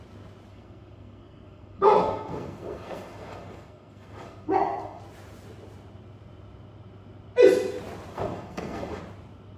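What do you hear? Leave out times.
Karate practitioners' sharp, voiced breath exhalations, one with each technique of a kata.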